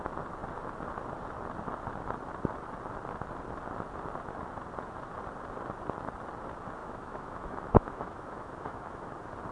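Steady hiss from a soundless stretch of old film soundtrack, broken by a few sharp clicks and pops, the loudest about seven and a half seconds in.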